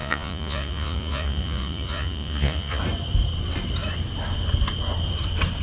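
Crickets chirping steadily in a continuous high trill over a low steady hum, with a few faint knocks of a tool against metal.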